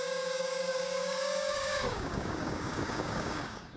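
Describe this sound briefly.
Thorax hexacopter's six Multistar Elite 2204 brushless motors with Gemfan three-blade props, heard from the onboard camera, whining at a steady pitch.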